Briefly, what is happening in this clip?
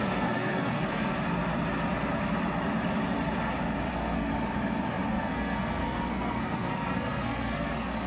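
Boeing 929 Jetfoil's twin gas turbines running as the craft pulls away under waterjet propulsion.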